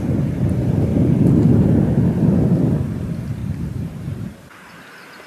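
Wind buffeting the microphone outdoors: an uneven low rumble that swells and then cuts off suddenly about four and a half seconds in.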